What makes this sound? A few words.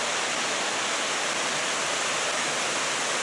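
waterfall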